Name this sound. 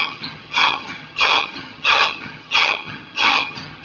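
breathing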